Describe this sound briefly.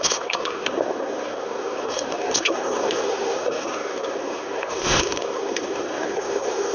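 Thin wooden stickers clacking as they are picked up and laid across a freshly milled walnut slab to stack it for drying.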